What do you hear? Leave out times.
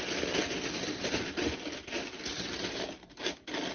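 Paper rustling and crinkling as a sneaker box is opened and the paper wrapped around the shoes is handled.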